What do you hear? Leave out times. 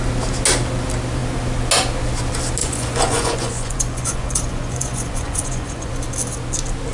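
Steel tweezers and small brass clock wheels clicking and tapping against the brass plate of a carriage clock movement as the wheels are fitted.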